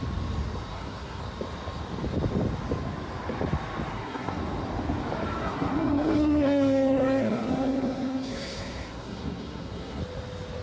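Double-stack intermodal train of container well cars rolling past, its wheels clicking over the rail several times about two to three seconds in. Around six seconds in, a louder passing whine swells with a tone that dips in pitch, then fades.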